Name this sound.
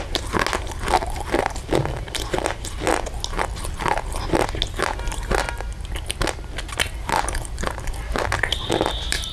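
biting crunch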